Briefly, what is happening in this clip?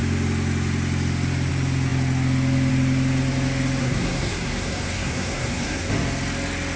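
A few faint clicks.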